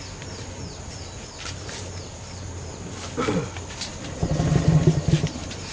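Young Asian elephant calf giving a low, rough rumble for about a second, just past the middle, after a shorter falling sound. A steady high buzz with short falling chirps runs behind it.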